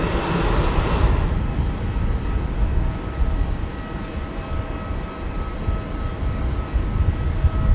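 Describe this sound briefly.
Airbus A320-family jet airliner engines on the runway.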